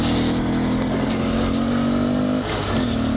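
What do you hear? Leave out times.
Single-cylinder dual-sport motorcycle engine running at a steady speed under way on a dirt trail.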